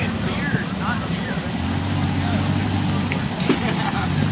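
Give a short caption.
People talking in the background, on and off, over a steady low outdoor hum.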